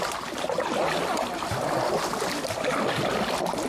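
Water splashing and sloshing around a kayak moving along a narrow irrigation ditch, with many irregular small splashes and knocks.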